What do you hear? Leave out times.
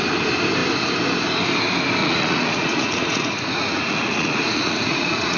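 Gas blowtorch burning with a loud, steady rush, singeing a country chicken's skin and feathers.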